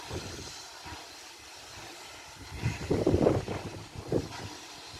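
Pt47 steam locomotive working in the distance, heard as uneven puffs of exhaust and steam that swell about three seconds in, over a steady hiss. Wind is buffeting the phone's microphone.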